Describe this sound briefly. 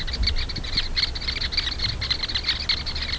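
Sociable weavers chattering as a flock.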